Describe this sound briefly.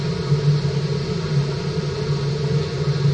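Steady low rumble and hum of a fish-farming tank's water circulation, with no change or separate events.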